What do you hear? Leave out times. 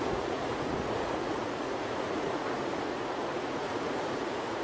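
Whitewater churning through a river's standing wave, a kayak play hole, making a steady, even rush of water.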